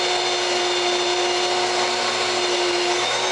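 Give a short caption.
Craftsman 3x21-inch variable-speed belt sander running steadily, its motor whine and belt noise holding with a few slight dips in pitch.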